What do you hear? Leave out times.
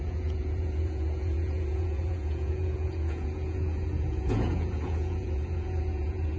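Steady low drone of cargo-handling machinery, the crane and excavator working a ship's hold.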